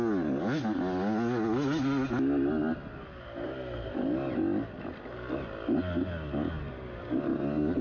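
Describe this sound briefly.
Yamaha YZ85 two-stroke dirt-bike engine, heard close up on the bike, revving up and down constantly along a woods trail.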